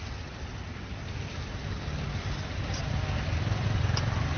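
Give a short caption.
Street traffic.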